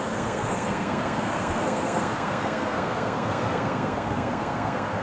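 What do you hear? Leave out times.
MBTA commuter train pulling away: the steady rumble of the diesel-hauled train rolling on the rails, with a faint high whine early on.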